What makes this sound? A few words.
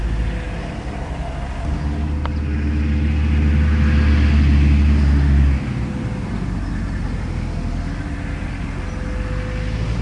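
tractor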